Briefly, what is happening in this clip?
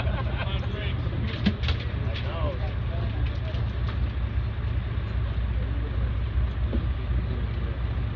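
A fishing boat's engine running with a steady low drone, under indistinct voices of people on deck. A couple of sharp knocks.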